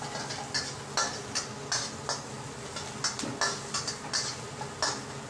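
A metal spatula scrapes and taps against a wok, stirring minced garlic and dried shrimp frying in oil until fragrant. There are irregular sharp scrapes about every half second to second over a steady low sizzle.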